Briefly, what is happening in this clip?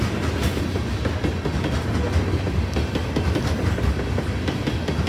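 Loaded coal hopper cars of a freight train rolling past close by: a steady rumble with the clickety-clack of wheels over the rail joints.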